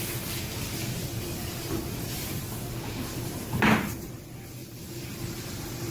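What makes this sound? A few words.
water spray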